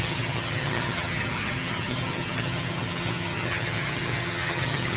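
Steady low machine hum over a soft hiss.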